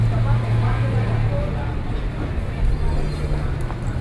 Minsheng St., Yilan City - Traditional Market
Walking in the traditional markets of indoor and outdoor, Binaural recordings, Zoom H4n+ Soundman OKM II
Yilan County, Taiwan, 5 November 2013